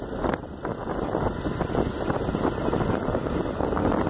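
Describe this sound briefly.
Motorcycle engine running while riding, heard from on the bike, with wind buffeting the microphone.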